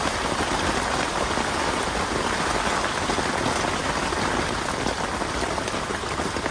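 Heavy rain pouring steadily onto the lake and bank, a dense even hiss of drops.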